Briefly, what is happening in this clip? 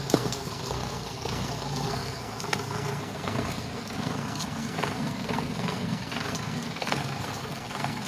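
A Mahindra jeep's engine running steadily at low revs as the jeep crawls up a rocky track, with scattered sharp clicks and knocks from stones under the tyres.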